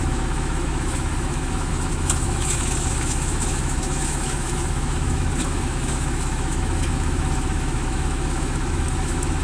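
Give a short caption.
A boat's engine running steadily on board, with rain falling.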